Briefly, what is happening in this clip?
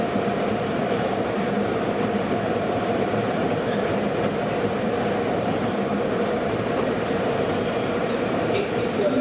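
Bombardier T1 subway car running at a steady speed through a tunnel, heard from inside the car: an even rumble of wheels on rail with a faint tone held at one pitch.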